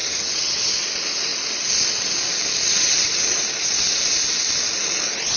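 Oxyacetylene torch flame hissing steadily, heating a 10 mm steel rivet for hot riveting; the hiss wavers briefly near the end.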